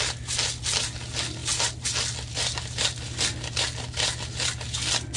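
Plastic salt grinder being twisted by hand, crushing coarse pink salt in a quick run of gritty, scratchy crunches, several a second.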